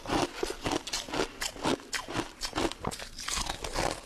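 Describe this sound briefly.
Ice being bitten and chewed up close.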